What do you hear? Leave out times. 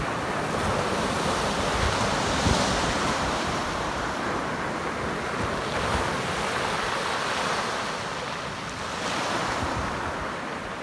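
Small waves breaking and washing up a pebble beach.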